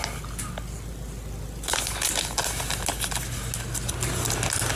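Plastic bag of soft plastic fishing baits being crinkled and opened: a run of sharp crackles that starts about two seconds in and thickens near the end.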